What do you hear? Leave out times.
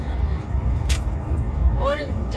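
Steady low rumble of a car's road and engine noise heard inside the cabin.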